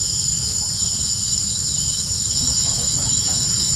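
Steady, high-pitched chorus of insects shrilling in the forest, with a low rumble underneath.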